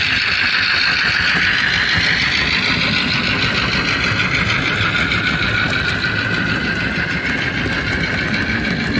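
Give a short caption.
Model freight train running past on its track, a steady rolling rattle of the wagons' wheels.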